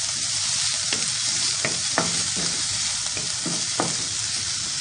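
Chopped onion and garlic sizzling in hot cooking oil in a metal wok, a steady hiss, while a wooden spatula stirs them and scrapes and knocks against the pan every half second or so.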